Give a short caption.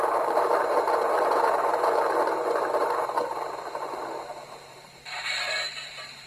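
Phoenix P5 sound system in an LGB Wild West Forney model locomotive playing a steady steam hiss through its small onboard speaker.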